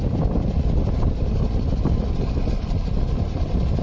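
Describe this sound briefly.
Steady low rumble of a small boat moving along on the water.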